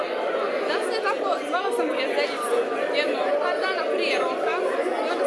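Many people talking at once in a crowded room, a steady babble of overlapping voices in which no single speaker stands out.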